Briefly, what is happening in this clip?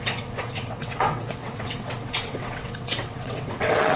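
People eating instant ramyeon.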